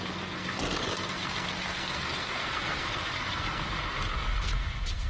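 Off-road 4x4's engine idling with a steady hum, and a sharp knock just under a second in. From about four seconds on, a low rumble grows louder.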